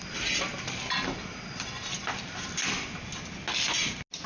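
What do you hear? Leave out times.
A series of sharp, irregular knocks and clatters, about eight in all.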